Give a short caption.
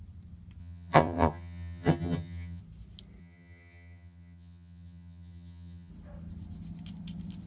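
Spice shaker bottles being handled.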